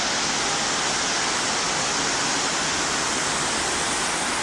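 Indoor fountain water running steadily into a basin, an even rushing hiss that does not change.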